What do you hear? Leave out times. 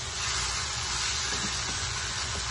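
Bean sprouts and ground meat sizzling in a nonstick frying pan while they are stir-fried with a wooden spatula.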